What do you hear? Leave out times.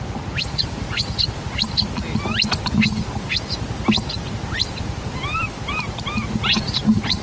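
Infant macaque crying in a rapid series of short, high squeaks and chirps.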